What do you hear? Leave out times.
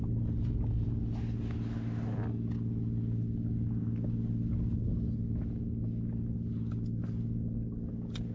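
A boat engine running steadily with an even low hum, with a few faint clicks and knocks over it.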